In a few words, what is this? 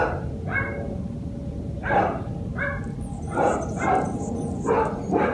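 dog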